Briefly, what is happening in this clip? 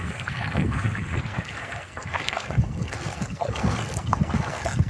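Wind buffeting the microphone in uneven gusts, with splashing footsteps of people wading through ankle-deep seawater.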